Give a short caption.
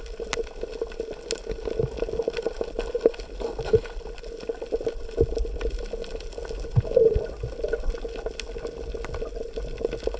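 Moving water close to the microphone.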